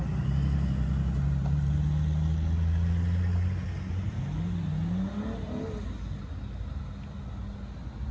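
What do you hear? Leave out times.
Cars, mostly older BMW 3 Series, driving past one after another: a close engine running at low, steady revs.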